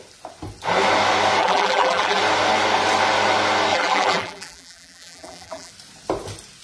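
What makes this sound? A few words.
immersion blender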